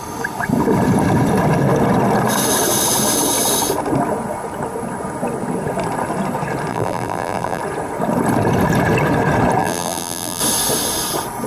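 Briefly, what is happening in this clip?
Scuba diver's regulator breathing heard underwater.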